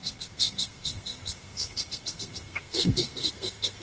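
Mühle Rocca R96 safety razor with a Gillette double-edge blade cutting lathered stubble: faint, quick scratching strokes, several a second. A soft thud about three seconds in.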